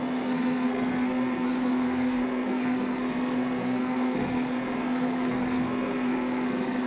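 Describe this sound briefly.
A steady drone over even hiss, with one strong low hum and a faint high whine, unchanging throughout.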